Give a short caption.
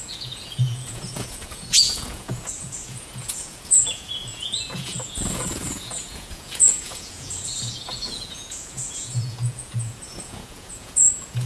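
Small birds chirping in short, high, repeated trills.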